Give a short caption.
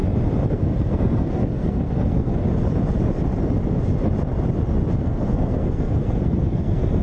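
Steady rush of wind on an action camera's microphone aboard a moving Kawasaki Ninja 250R, with the hiss of tyres on a wet road and the bike's engine running underneath.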